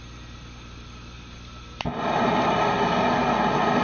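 Lampworking gas burner being lit: a sharp click about two seconds in, then the steady rushing of the flame as gas from a cassette gas can and air from an electric air pump burn at the burner head.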